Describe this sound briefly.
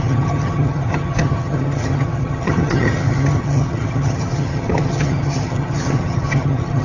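A rolling pin knocks and rolls on a floured counter as sambusa dough is handled and rolled out. It makes scattered taps and thumps over a steady low hum.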